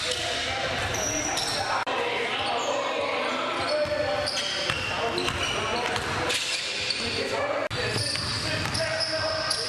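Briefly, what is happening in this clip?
A basketball being dribbled and bounced on a hardwood gym floor, giving irregular thuds, under voices that echo around a large hall.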